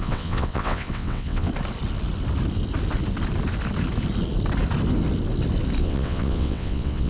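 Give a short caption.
Mountain bike ridden down a rough, rocky technical trail: a steady low rush of rolling tyres and air, with many sharp rattles and knocks from the bike over rocks and roots.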